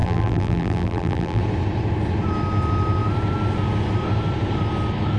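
Cummins ISL9 diesel engine of a NABI 40-foot transit bus running, heard from the rear of the bus as a steady low rumble. A thin high whine comes in about halfway and holds, and a short sharp sound comes near the end.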